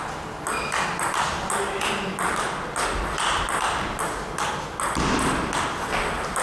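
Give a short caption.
Table tennis rally.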